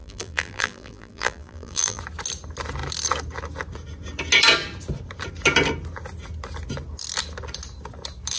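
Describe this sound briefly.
Hand ratchet clicking in short irregular runs, driving an ignition coil's hold-down bolt back in by hand.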